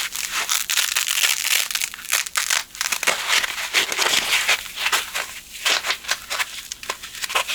Sound effects > Objects / House appliances
OBJPack Foam
Handling, crushing and tearing expanded polypropylene packaging foam in my hand in a small office environment.